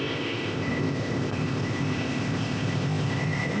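Steady low mechanical hum of a convenience store's air conditioning and refrigerated drink coolers, with a thin steady high tone over it.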